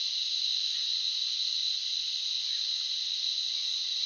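Chorus of cicadas: a loud, steady, high-pitched shrill drone that holds without a break.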